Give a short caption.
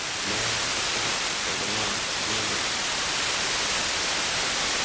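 FM broadcast received over long distance on a software-defined radio.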